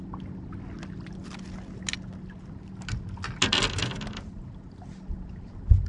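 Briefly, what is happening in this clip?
Steady low hum of a trolling motor holding the boat in place, under scattered knocks and clatter as a crappie is scooped up in a long-handled landing net and handled on the boat deck.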